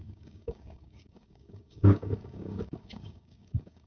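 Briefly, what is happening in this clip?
Soft plastic packs of wet wipes being set down and stacked on a shelf: a series of dull thumps with crinkling of the plastic wrappers between them.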